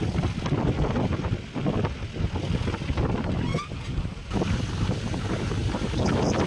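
Wind buffeting the microphone at an open side of a moving vehicle, over the vehicle's engine and road noise. The sound is continuous and gusty, rising and falling in strength.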